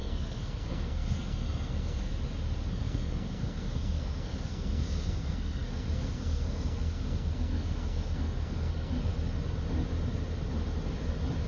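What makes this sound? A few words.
train engine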